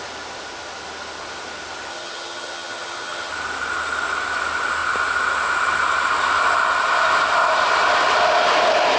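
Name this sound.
diesel locomotive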